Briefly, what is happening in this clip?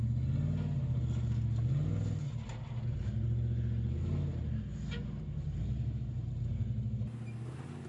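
Nissan GU Patrol 4WD's engine revving up and down as it crawls up a rocky step, its pitch rising and falling with the throttle.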